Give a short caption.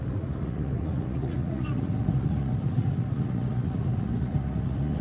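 Airport limousine bus heard from inside the passenger cabin: steady engine and road rumble with a constant engine tone.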